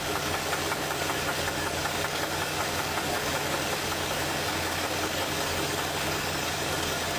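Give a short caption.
V8 engine idling with a steady, rhythmic knock from a bad rod bearing on the number 2 cylinder.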